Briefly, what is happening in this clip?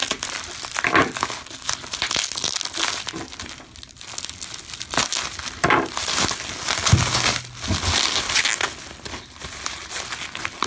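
Plastic bubble wrap crinkling and crackling as a taped parcel is handled, cut with scissors and pulled open. The crackles and rustles come irregularly.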